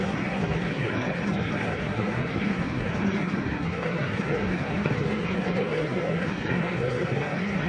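Jet fuel rushing through the refuel valves into a Boeing 737 NG's refuel manifold during pressure refuelling: a steady rushing hiss with a low, even hum beneath it.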